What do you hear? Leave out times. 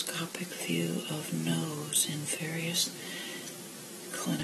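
A woman speaking softly, close to the microphone, in short whispery phrases, with light paper flicks and rustles from the pages of a glossy folded booklet being turned.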